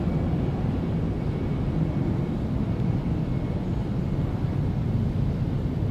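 Steady low rumble with a hiss above it, with no distinct events.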